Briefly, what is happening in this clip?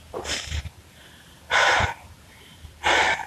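A man breathing hard and winded from exertion.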